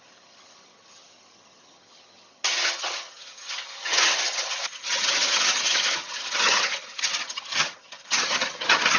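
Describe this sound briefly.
A plastic shopping bag rustling and snack packets crinkling as they are handled, with clicks and light knocks as packets, noodle cups and drink cartons are set down on a table.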